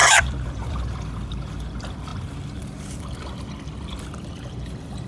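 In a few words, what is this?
lorikeet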